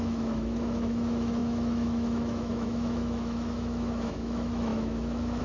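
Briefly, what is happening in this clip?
Trailer-mounted leaf vacuum running steadily with an even engine-and-fan hum.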